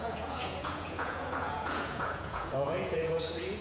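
Table tennis rally: a ball clicks sharply off paddles and table several times, over steady chatter of people in the hall.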